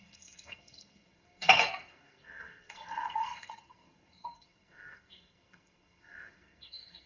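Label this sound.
coconut cracking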